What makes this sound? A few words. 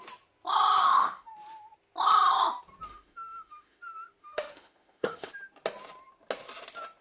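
crow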